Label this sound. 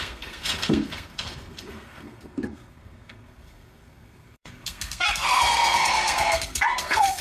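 dog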